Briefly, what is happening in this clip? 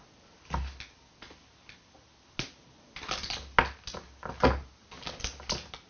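Ritter Sport mini chocolate bars being unwrapped and broken by hand.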